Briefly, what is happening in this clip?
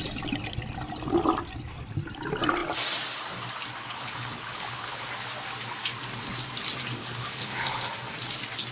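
Shower running: water spraying down steadily onto a person's head and body, with fine spattering.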